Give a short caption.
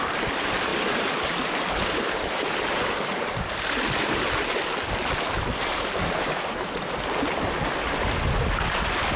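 Small sea waves washing and lapping against shoreline rocks.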